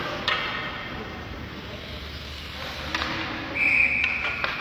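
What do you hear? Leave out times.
Sharp knocks of hockey sticks and puck on the ice and boards, a handful of separate hits.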